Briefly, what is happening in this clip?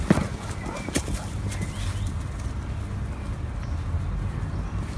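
Outdoor background on a phone microphone.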